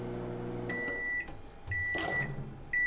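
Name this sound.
microwave oven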